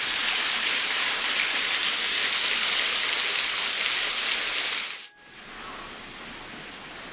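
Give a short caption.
Steady rush of falling water from a small waterfall spilling over a stone wall, heard in several shots.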